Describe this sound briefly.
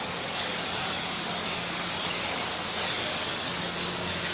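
Steady machinery noise of a car assembly line, with a low steady hum underneath.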